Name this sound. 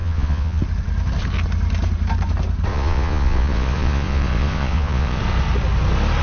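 ATV engine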